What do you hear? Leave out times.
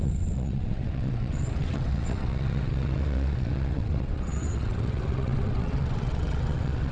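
Yamaha sport motorcycle's engine running as it rides slowly through busy street traffic, with a steady low rumble and road noise.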